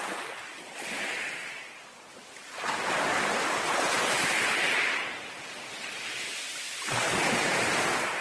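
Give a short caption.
Small sea waves breaking and washing up a pebble beach, in several surges.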